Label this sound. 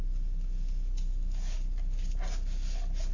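hum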